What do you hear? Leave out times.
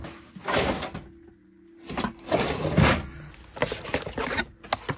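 Hands rummaging through papers and cardboard on a littered floor: rustling and handling noises with a few knocks, in short spells.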